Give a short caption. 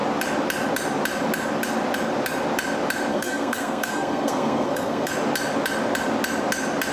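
Small hammer tapping a steel horseshoe on an anvil in a quick, even run of light blows, each one ringing.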